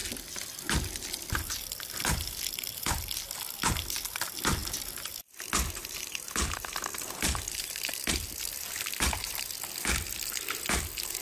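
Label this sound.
bamboo chopping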